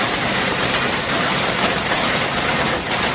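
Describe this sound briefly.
Automatic through-hole component insertion machine running: a steady mechanical clatter with rapid small clicks throughout.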